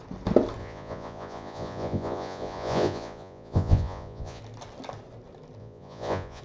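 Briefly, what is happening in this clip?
A cardboard trading-card box being handled and its foil-wrapped card packs pulled out. Several sharp knocks and thumps of box and packs on the table over a light crinkle of wrappers.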